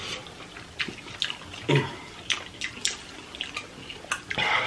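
Wet mouth sounds of eating sauce-covered chicken wings: scattered lip smacks and sticky chewing clicks, with a short hum about one and a half seconds in and a breathy rush near the end.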